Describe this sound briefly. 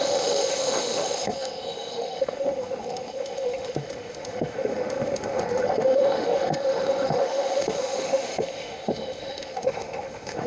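Scuba diving heard underwater.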